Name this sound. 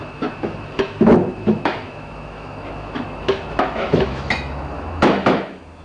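metal tools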